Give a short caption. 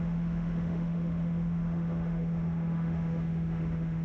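Honda CB300F single-cylinder motorcycle engine accelerating.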